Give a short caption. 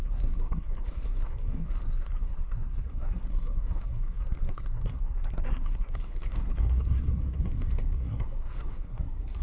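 Jeep driving slowly over a rough, bumpy dirt trail.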